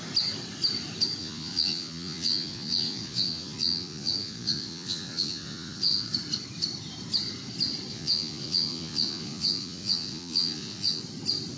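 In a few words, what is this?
cricket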